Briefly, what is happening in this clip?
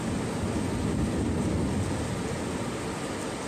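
Heavy downpour hissing steadily.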